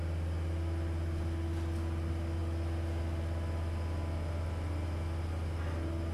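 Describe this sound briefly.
John Deere 326D skid steer's diesel engine running steadily as it drives in and sets down a stack of plastic crates.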